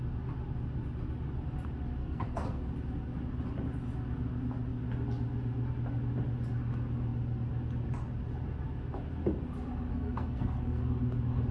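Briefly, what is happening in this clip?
High-heel pumps clicking on a tiled floor in scattered, irregular steps, over a steady low hum.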